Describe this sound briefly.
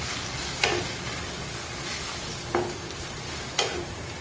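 A spatula stirring chicken and pineapple pieces through a simmering gravy just thickened with cornstarch, in a nonstick frying pan. There is a soft, steady sizzle, with several sharp taps of the spatula against the pan at uneven intervals.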